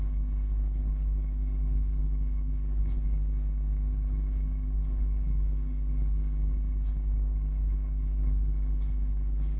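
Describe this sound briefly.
Loud, steady electrical mains hum picked up by a webcam microphone: a low buzz with several overtones that never changes. Faint scattered clicks and taps sound now and then above it.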